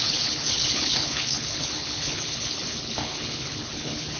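Falafel balls frying in a pan of hot oil: a steady sizzling hiss with a few faint crackles.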